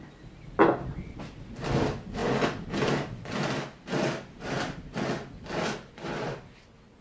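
Black plastic bonsai pot scraping against the surface it stands on as it is turned by hand in short pushes: a sharp knock about half a second in, then about nine scrapes, roughly two a second.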